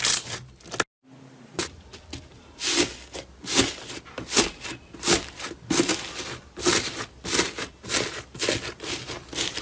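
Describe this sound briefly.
Hands kneading and squeezing sticky slime, giving rapid wet clicks and crackling pops of trapped air.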